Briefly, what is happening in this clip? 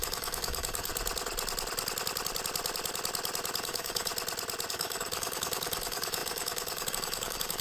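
Hoglet model V-twin internal-combustion engine running steadily, a fast, even stream of firing pulses with no misses.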